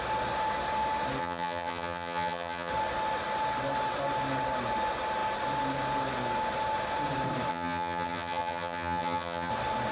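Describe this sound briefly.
Hot-air blower of a WDS-750 BGA rework station running steadily while it heats a circuit board: a constant whoosh of air with a steady mid-pitched whine.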